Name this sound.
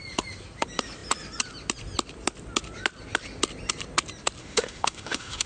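knife chopping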